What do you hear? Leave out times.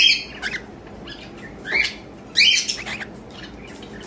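Cockatiel cracking and husking seeds from its bowl: a run of short, sharp crunchy clicks at irregular intervals.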